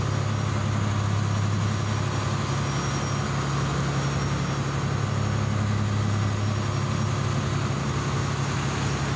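Boat engine running with a steady low drone over the rush of churning water alongside the hull.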